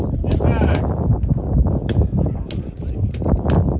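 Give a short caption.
Sharp cracks of .22 rimfire rifle shots, many of them at irregular intervals, over heavy wind rumble on the microphone.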